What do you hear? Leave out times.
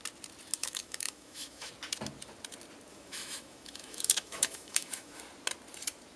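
Small hand scissors cutting through a folded sheet of paper.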